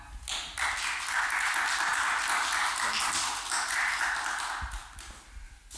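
Audience applauding: many hands clapping together. It starts about half a second in and dies away after about five seconds.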